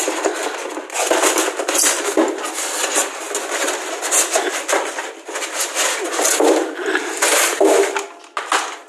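A plastic toy excavator and its remote being pulled out of a styrofoam packing tray: styrofoam scraping and squeaking against plastic, with several sharp knocks, the loudest about seven seconds in.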